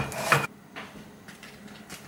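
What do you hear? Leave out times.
A slotted spatula knocking and scraping against a nonstick frying pan as a cooked pancake is lifted out.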